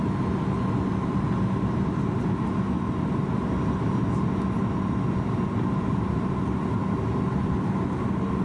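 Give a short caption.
Steady cabin noise inside a Boeing 737-800 airliner during descent: the roar of its CFM56 turbofan engines and the airflow over the fuselage, with a low hum and a higher tone held steady over it.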